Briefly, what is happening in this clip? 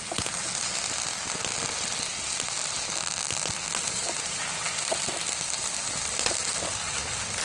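Trout frying in oil in a pan: a steady sizzle with a handful of sharp pops.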